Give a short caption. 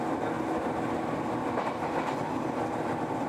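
413 series electric train running, heard from on board, with wheels clicking over rail joints.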